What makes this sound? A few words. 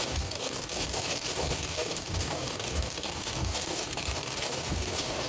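rain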